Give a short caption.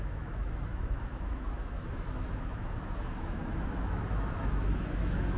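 Road traffic: car engines running with a low steady rumble, as vehicles pass.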